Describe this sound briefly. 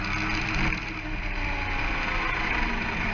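Brushless motor of a 1/10 RC short course truck whining up and down in pitch with the throttle, over tyre and gravel noise, heard from a camera mounted on the truck.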